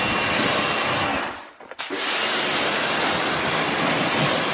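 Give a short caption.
Pressure washer jet spraying water onto a car's paintwork, wheel and windscreen, a steady loud hiss of spray while rinsing off ceramic foam.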